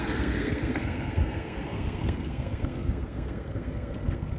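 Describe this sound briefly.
A car driving past on wet pavement.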